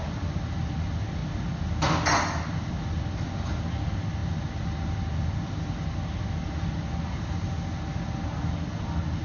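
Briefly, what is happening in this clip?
Steady low rumble of a working commercial kitchen, with a faint steady hum.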